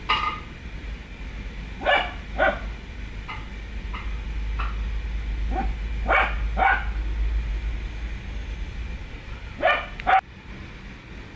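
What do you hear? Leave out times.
A dog barking in short, separate barks, several of them in pairs, over a steady low rumble.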